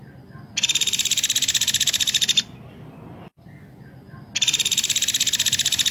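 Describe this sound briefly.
Caladi woodpecker calling.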